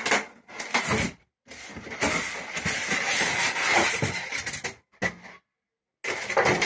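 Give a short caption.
Polystyrene foam packing lid being worked out of a cardboard box, scraping and rubbing against the cardboard in several noisy bursts with short breaks between them.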